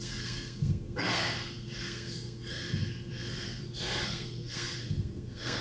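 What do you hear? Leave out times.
A man breathing hard and fast during dumbbell snatches, short heavy breaths following one another in quick rhythm. A few dull thuds come between them.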